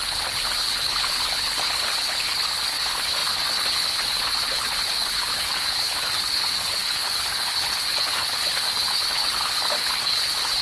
華龍巷, Yuchi Township, Nantou County - Cicadas and Flow sound
Small streams, Cicadas called, Flow sound, Birds called
Zoom H2n Saprial audio
Yuchi Township, 華龍巷43號, 14 July 2016